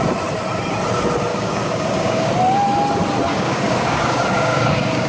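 Go-kart engines, small single-cylinder petrol engines, running steadily as the karts drive the track, with the pitch rising briefly about two and a half seconds in as one speeds up, then settling again.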